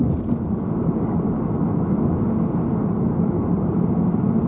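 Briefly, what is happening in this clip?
Steady road and engine noise inside a moving car's cabin: a constant low drone with tyre rumble, and a few faint ticks.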